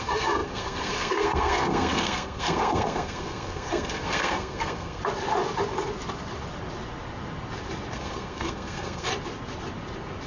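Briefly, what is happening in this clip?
Gloved hands handling and rubbing the inside of a bare-metal ammunition box: scattered scraping and rubbing noises in two spells.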